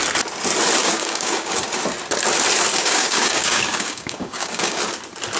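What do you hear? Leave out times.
Wax paper crinkling and rustling as it is handled, in irregular bursts.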